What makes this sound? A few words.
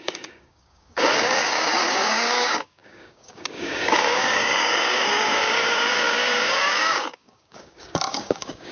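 electric chainsaw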